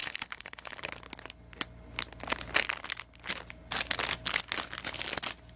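Clear plastic toy packaging crinkling and crackling as it is handled, in irregular, rapid rustles.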